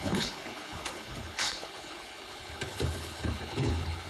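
A series of sharp knocks and clinks of kitchen things being handled while breakfast is made, about six in all, the loudest about one and a half seconds in. A low hum starts about three seconds in.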